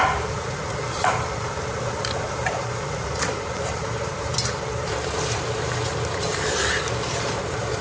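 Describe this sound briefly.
Kitchen knife chopping a carrot on a wooden cutting board.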